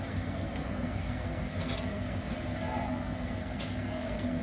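Steady low mechanical hum of kitchen background noise, with a few light metallic clicks from tongs and a slotted ladle against a wok and a syrup pot as fried jalebis are moved into sugar syrup.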